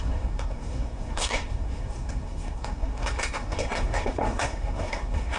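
Irregular clicks, taps and rustles of an SSD's retail packaging being opened and handled, over a faint steady hum.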